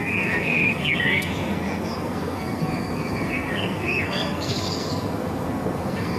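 Several songbirds chirping and calling, many short sweeping notes, over a steady low rumble of outdoor background noise.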